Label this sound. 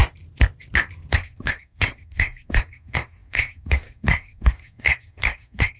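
hands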